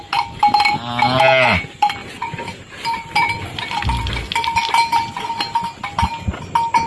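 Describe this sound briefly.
A metal bell on a bull's neck clanking irregularly as the cattle feed at a trough.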